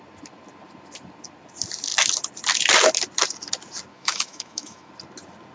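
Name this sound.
foil wrapper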